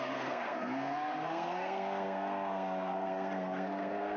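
Rally car engine under hard acceleration, its note rising about a second in and then held high and steady as the car pulls away.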